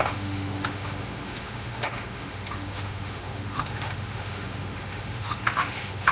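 Scattered light metallic clicks and taps as a carburetor is worked off the intake manifold of a cast iron Briggs & Stratton engine, over a steady low hum.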